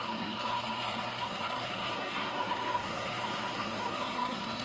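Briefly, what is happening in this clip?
Bench grinder running at low speed on a fine stone, with a lathe bowl gouge pressed against the wheel and rotated.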